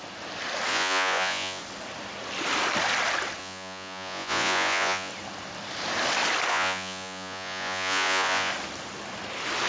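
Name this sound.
lake waves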